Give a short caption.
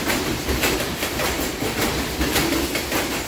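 Loaded railroad tank cars of a long freight train rolling steadily past: a continuous low rumble with frequent clicks and knocks from the wheels running over the rails.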